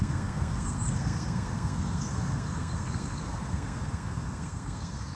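Outdoor ambience: a steady low rumble with faint, thin bird chirps high above it, slowly fading toward the end.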